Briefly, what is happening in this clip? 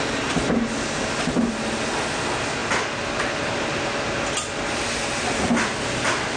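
Hand tools working on a worn leather work boot during teardown: half a dozen short, sharp knocks and clicks at irregular spacing.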